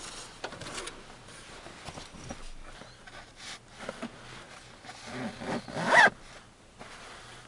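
A zipper pulled in one quick stroke about a second long, rising in pitch, near the end, among small rustling and clicking handling noises.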